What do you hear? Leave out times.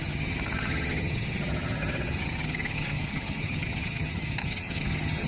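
Bonfire burning: a steady rushing noise with sharp crackling pops now and then.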